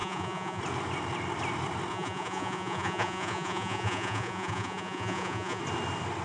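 Diesel locomotive engine running with a steady low rumble. A faint high tone comes and goes in the second half.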